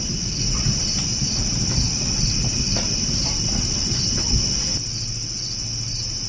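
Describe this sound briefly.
Crickets chirping steadily in a high, pulsing trill.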